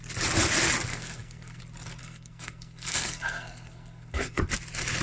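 Paper rustling and crinkling in short bursts as a softcover book and its packaging are handled, with a few light knocks, over a faint steady low hum.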